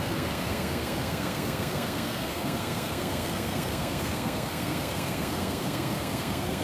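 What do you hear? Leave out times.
Waterfall cascading down a rock chute into a deep plunge pool: a steady, even rush of white water.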